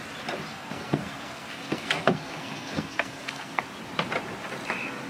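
Wooden bench boards knocking against the hull of a plastic boat as a homemade bench seat is pressed down and wedged into place: a scatter of sharp knocks, the loudest about two seconds in.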